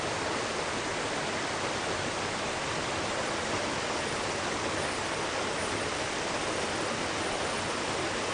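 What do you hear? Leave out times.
Steady rushing of a fast-flowing stream over rapids.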